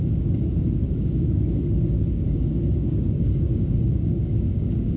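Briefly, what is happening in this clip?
Steady, loud, low rumble of a Boeing 777-200ER's jet engines and rushing air, heard from inside the economy cabin during the climb after takeoff.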